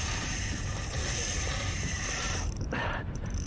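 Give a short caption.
Fishing reel being wound against a heavy hooked fish, a faint mechanical whirring and clicking over a steady low rumble of wind on the microphone.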